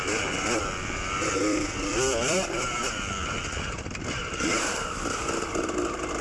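Honda CR250R two-stroke dirt bike engine being ridden, its pitch rising and falling again and again as the throttle is opened and closed. The sound cuts off abruptly near the end.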